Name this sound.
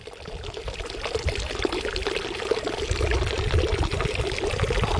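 water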